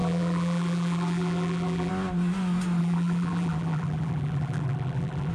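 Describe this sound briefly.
Race car engine heard from inside the cockpit under hard driving.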